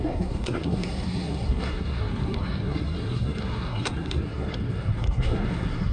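Wind buffeting the microphone over water moving against a small boat's hull, with a few sharp clicks and a knock near the end.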